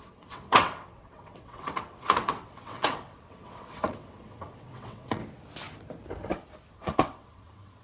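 Irregular knocks and clunks of things being handled and set down in a garage. Near the end comes a whistled note that glides up, then falls.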